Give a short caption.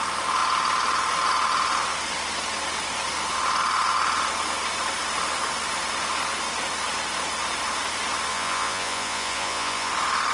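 End mill side-cutting a slender drill-rod part on a DoAll vertical milling machine, over a steady hiss of coolant spray. A high-pitched squeal comes and goes in several stretches, the sign of the thin part flexing and chattering under the cut.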